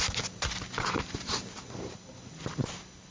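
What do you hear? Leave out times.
Handling noise: irregular light knocks, clicks and short rustles, about a dozen scattered through, over a faint steady low hum.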